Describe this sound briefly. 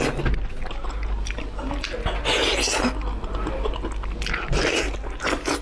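Close-miked eating sounds: a person biting into and chewing a large chili-dressed lamb rack, in irregular bursts of bites and wet chewing. A steady low hum runs underneath.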